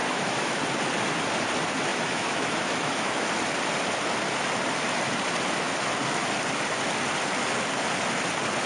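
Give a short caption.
Mountain stream cascading over rocks: a steady, full rush of falling water.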